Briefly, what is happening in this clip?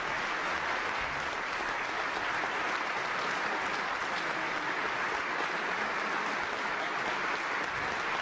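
Audience applauding steadily.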